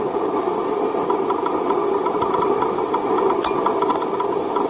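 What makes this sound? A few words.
ambient noise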